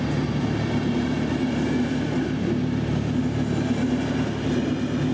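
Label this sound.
train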